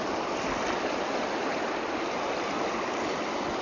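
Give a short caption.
Shallow mountain river rushing over a rocky riffle and small cascade: a steady, even rush of water.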